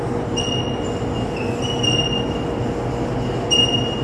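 Whiteboard marker squeaking across the board as words are written, in several short high-pitched squeaks of under a second each, over a faint steady hum.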